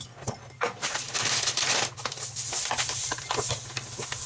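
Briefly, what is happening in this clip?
Ceramic canisters, bowls and glass bottles being handled and set down on a counter: a run of sharp clinks, taps and knocks, broken by several abrupt cuts.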